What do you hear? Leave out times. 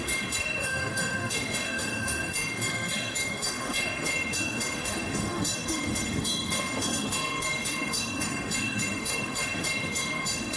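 Intermodal freight train's container cars rolling past close by, wheels clacking over rail joints in a quick, uneven rhythm. Over this, a grade-crossing bell rings steadily with high, ringing tones.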